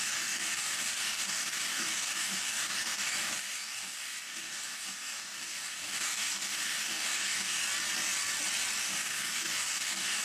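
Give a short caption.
WowWee Roboraptor robotic toy dinosaur running its motors and gears, a steady mechanical grinding and whirring.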